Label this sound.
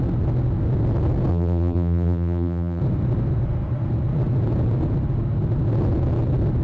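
rumble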